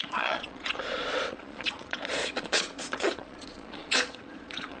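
Close-miked eating sounds of mutton curry eaten by hand: wet fingers working through meat and gravy, then lips smacking and sucking, with many short sharp clicks and a few brief slurps.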